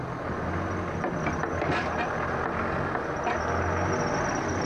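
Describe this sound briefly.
Level-crossing gates swung by hand.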